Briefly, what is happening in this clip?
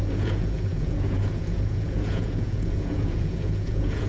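Dishwasher running through its wash cycle: a steady low hum from the pump.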